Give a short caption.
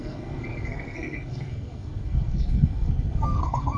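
Zebra dove cooing.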